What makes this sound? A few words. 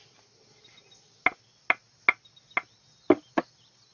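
knocks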